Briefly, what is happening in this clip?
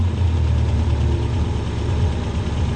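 1982 Toyota Corolla engine running on a new Weber carburetor.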